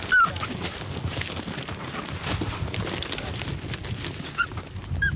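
Podenco Canario hunting dogs giving short, high yelps during a rabbit chase. A stretch of rustling and crackling through dry grass and scrub follows, with a few more brief yelps near the end.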